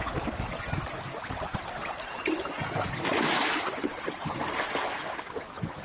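Pangas catfish splashing at the pond surface as they feed: a continuous patter of small splashes and slaps on the water. About halfway through, one louder rushing splash lasts about half a second.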